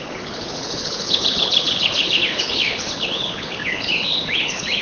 Utena, Lithuania, soundscape with birdies
21 June 2012, 17:20